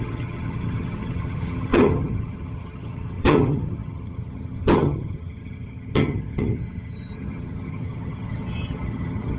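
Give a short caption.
Diesel engine of a 5-ton dump truck running steadily while its raised bed tips out a load of wet soil.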